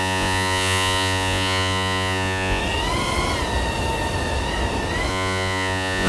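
Miniquad FPV drone's brushless motors (DYS 1306 4000KV on three-blade 3-inch props) whining steadily, the pitch drifting up and down with throttle. Near the end, a few quick throttle blips make the whine warble sharply up and down and briefly louder.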